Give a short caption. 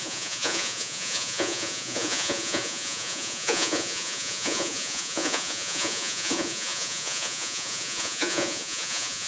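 Shrimp fried rice sizzling in a nonstick wok, with a wooden spatula stirring and scraping the rice, egg and shrimp.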